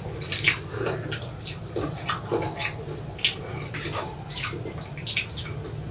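Eating rice by hand: fingers mixing and mashing rice on plastic plates, and mouths chewing, give a faint, irregular scatter of soft wet clicks and squelches.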